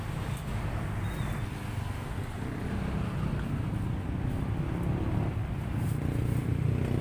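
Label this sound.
traffic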